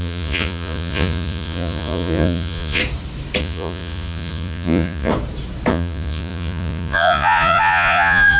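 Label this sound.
rooster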